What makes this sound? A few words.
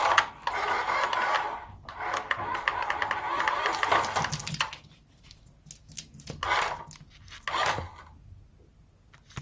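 toy car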